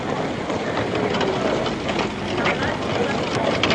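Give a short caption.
Busy street ambience: a murmur of voices without clear words, over the rumble and clatter of traffic.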